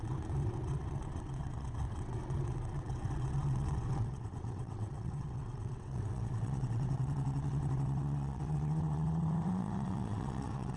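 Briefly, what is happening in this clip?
Modified Allis-Chalmers pulling tractor's engine of just over 300 cubic inches running steadily at the starting line.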